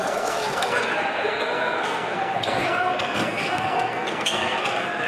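Gym ambience of crowd and player voices, with a basketball bouncing on the hardwood court and a few sharp knocks scattered through.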